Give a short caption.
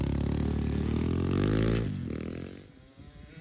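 Dirt bike engine running close by at a steady pitch.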